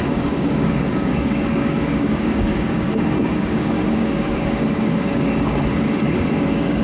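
Steady mechanical hum with an even rushing noise, unchanging throughout.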